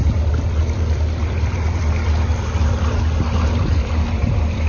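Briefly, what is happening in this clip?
Outboard motor on a small fishing boat running steadily under way, with the wash of water in its wake.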